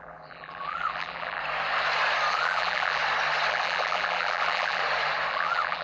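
Outdoor ambience: a steady rushing noise that swells up about half a second in, with a short whistled call that rises then drops, heard three times.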